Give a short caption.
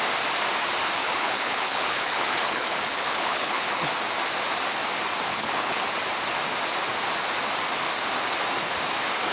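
Steady rain falling: an even hiss with a few sharper drop ticks now and then.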